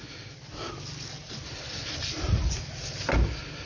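A car door being shut: a softer bump, then one sharp thud of the door closing a little after three seconds in.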